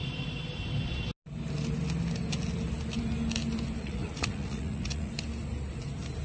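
Hands mashing soft ripe banana into flour in a small steel bowl: a scatter of light, sharp clicks and soft squishing over a steady low background hum. The sound drops out for a moment about a second in.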